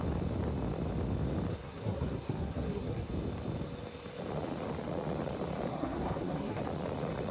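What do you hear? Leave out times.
Off-road vehicle's engine running at steady cruising speed along a gravel road.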